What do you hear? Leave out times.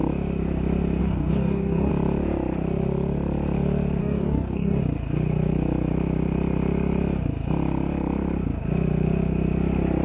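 Dirt bike engine running under way, its pitch rising and falling as the throttle opens and closes, with several brief dips.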